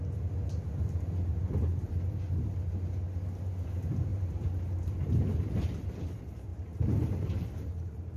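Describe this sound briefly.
Inside a natural-gas city bus on the move: a steady low engine and road rumble.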